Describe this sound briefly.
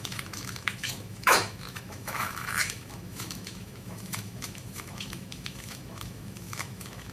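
Small plastic sachet crinkling in the hands.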